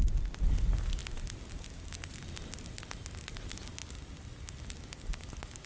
Houliao, Fangyuan Township - The sound of fire
Old people are burning dry leaves and branches, Zoom H6